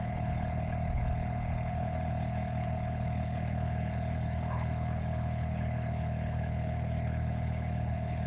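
Steady low hum with a thin steady whine above it: the Citroen C4 Grand Picasso's rear air suspension compressor running to pump the car up to its highest setting, on a car with a leaking rear air spring. A single light knock about a second in.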